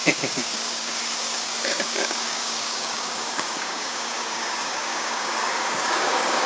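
Lawn sprinkler spraying water in a steady hiss that grows louder toward the end as the spray swings back around.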